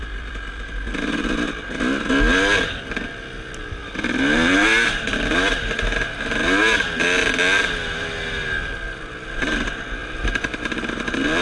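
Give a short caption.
Dirt bike engine being ridden, revving up and dropping back again and again as the throttle is opened and closed, its pitch climbing with each burst.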